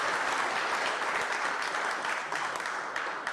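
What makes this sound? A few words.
crowd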